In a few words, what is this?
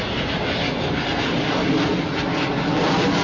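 jet aircraft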